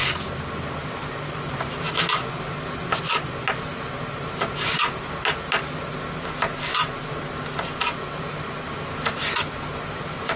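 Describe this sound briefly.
Kitchen knife slicing a carrot into thin strips on a wooden cutting board.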